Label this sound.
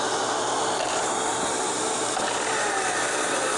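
miter saw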